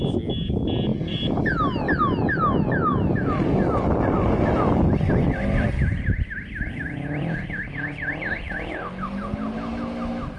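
Rally car driving past at speed on a snow stage, its engine loudest about five seconds in and then dropping in pitch as it moves away. A fast, repeating high-pitched chirp runs alongside it through the second half.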